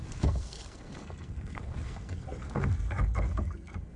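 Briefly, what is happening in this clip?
Wind buffeting the microphone over water washing against a kayak hull.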